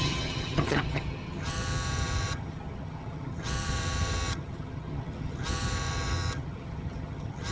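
Smartphone vibrating on a table with an incoming call: three buzzes of about a second each, two seconds apart, then a short fourth buzz that cuts off. Two sharp knocks come about half a second in, before the buzzing starts.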